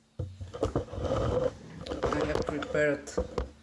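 Clicks and light knocks of small metal lock tools being handled and set down on a paper-covered table, starting about half a second in, with a brief bit of voice near the end.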